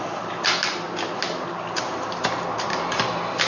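A plastic fork clicking and scraping against a plastic salad bowl while salad is picked out: about a dozen sharp, irregular clicks over a few seconds, the loudest a little under half a second in.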